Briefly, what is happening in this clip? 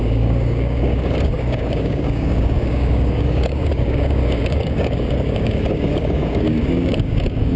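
Honda GoldWing GL1500 flat-six engine running steadily as the motorcycle rides a gravel track, with wind buffeting a helmet-mounted microphone and scattered clicks from the loose surface.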